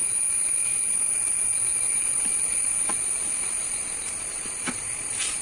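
Steady high-pitched drone of insects, with a few faint clicks of a ladle against the steel pots as batter is spooned into the banana-leaf-lined steamer.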